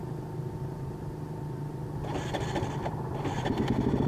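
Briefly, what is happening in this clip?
Honda CRF dirt bike's single-cylinder four-stroke engine ticking over.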